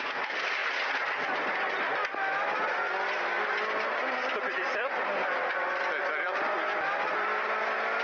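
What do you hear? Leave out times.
VAZ 2108 rally car's four-cylinder engine at full stage pace, heard from inside the cabin. It revs hard up through the gears, its pitch climbing and dropping back at each shift and on lifts for corners, with gravel and tyre noise underneath.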